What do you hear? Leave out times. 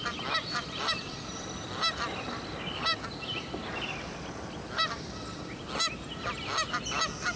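Waterfowl honking: a long, irregular run of short, sharp honks, some coming in quick pairs, over a steady low background hiss.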